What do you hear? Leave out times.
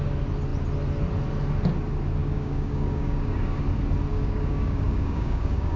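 Road traffic on a city road.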